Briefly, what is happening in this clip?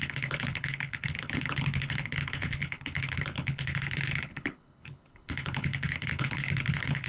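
Steady fast typing on a FancyTech Origin 65A mechanical keyboard with Geon Black switches lubed with Krytox 205g2, a gasket-mounted POM plate, foam dampening and ABS keycaps: a dense run of keystroke clacks broken by brief pauses.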